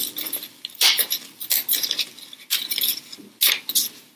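Paper tearing along a line of pin-pricked holes in several short, faint bursts about a second apart, as the perforated shape is pushed free of the sheet.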